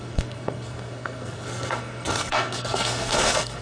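Cardboard box and packaging handled by hand: a few light clicks, then rustling with a sharp knock about two and a half seconds in and a louder rustle near the end.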